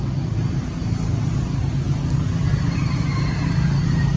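Steady low rumble of a motor vehicle engine running, with a faint thin high tone over it.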